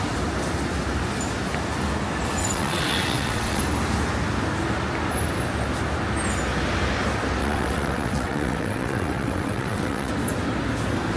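Steady urban road-traffic noise: a continuous hum of passing vehicles.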